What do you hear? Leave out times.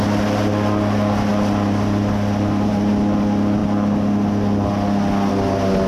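Airboat engine and large rear propeller running steadily under way, a loud even drone.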